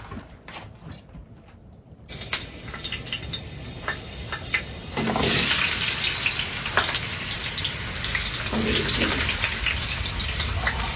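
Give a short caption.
Potatoes frying in hot oil.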